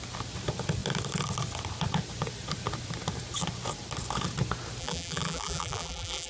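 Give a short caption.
Soldering iron tip scraping back and forth along the dock connector's pins, in irregular runs of short scratches with brief pauses, as low-melt alloy solder and flux are worked into the joints to desolder the connector.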